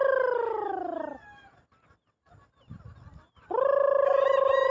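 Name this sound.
rooster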